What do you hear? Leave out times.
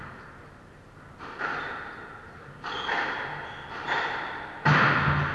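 Squash rally.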